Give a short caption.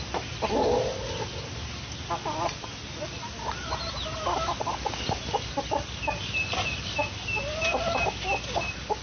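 Chickens clucking on and off, many short calls.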